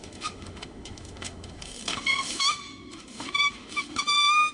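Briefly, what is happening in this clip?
Trials bike hopping across sandstone blocks: sharp knocks and rattles as the tyres and frame land on rock.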